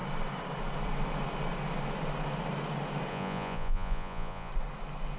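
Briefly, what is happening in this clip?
John Deere 8370R tractor's engine running steadily under load while pulling a Claydon Hybrid 6 m seed drill through the soil. The sound shifts abruptly a few times.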